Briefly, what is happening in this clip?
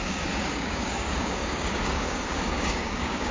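Double-stack container freight train passing close by, its wagons' wheels rumbling and rattling steadily over the rails.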